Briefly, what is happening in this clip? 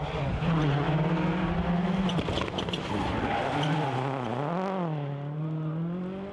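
Rally car engine driven hard on a tarmac stage.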